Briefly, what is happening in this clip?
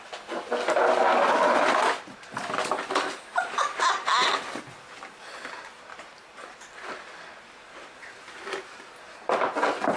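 A cardboard box scraping and rattling on a tile floor as cats wrestle and pounce on it, in irregular bursts of knocks and scuffs with quieter pauses between.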